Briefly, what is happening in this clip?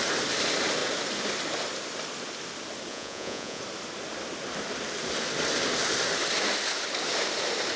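Atlantic surf washing into a rocky gully and against the shore rocks.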